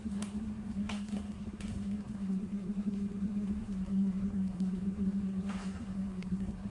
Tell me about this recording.
I recorded it next to Boulder Creek Path.